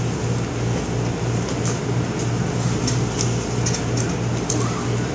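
Dry-erase marker writing on a whiteboard: a scattering of faint, short, high squeaks and scratches from its strokes, over a steady low room hum.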